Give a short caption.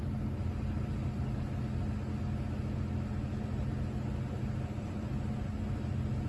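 Boat engine running steadily as the boat travels along the river.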